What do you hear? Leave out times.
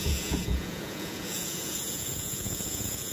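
Pégas fine-cut band saw with a fine blade cutting a very thin slice off a block of wood, a high, steady whine and hiss.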